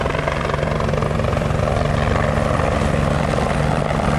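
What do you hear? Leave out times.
A light helicopter in flight, its rotor and engine running steadily.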